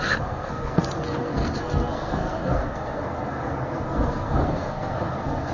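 Tram running along the track, heard from inside the car: a steady low rumble of wheels on rails with scattered clicks. A faint steady whine fades out about one and a half seconds in.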